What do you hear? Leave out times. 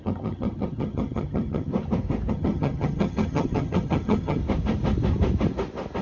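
BR Standard Class 4MT 2-6-4 tank steam locomotive hauling a passenger train, its exhaust beating in a quick steady rhythm that grows louder as it approaches.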